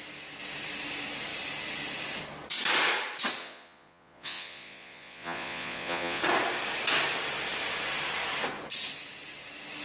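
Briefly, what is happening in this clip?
Pneumatic cylinders on a chocolate molding line being cycled by a hand-operated air valve.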